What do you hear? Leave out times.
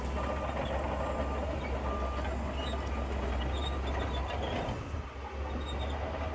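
Bulldozer's diesel engine running under load, with its steel tracks clanking.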